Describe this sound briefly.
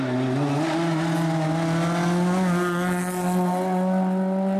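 Hatchback rally cars running flat out on a hill climb. First one engine holds a high, steady pitch after an upshift.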